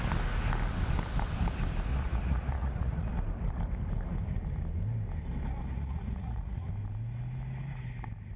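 Lancia Delta Integrale rally car driving, heard as a low engine rumble mixed with wind noise on the onboard microphone, fading out gradually toward the end.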